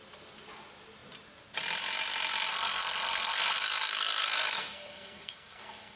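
Cordless DeWalt power driver runs for about three seconds, growing louder, then stops abruptly. It is spinning a retainer-plate nut down through the axle flange's access hole, drawing the axle shaft and bearing into the housing before final torque.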